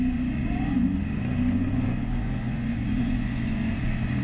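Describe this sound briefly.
Sport motorcycle engine heard onboard at racing speed, revving up and down through the corners with gear changes.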